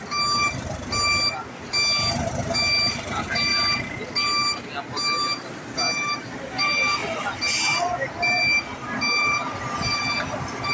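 A 12-wheeler truck's reversing alarm beeping steadily, about two beeps a second, as the truck backs up, over the rumble of the running truck. A short hiss cuts in about seven and a half seconds in.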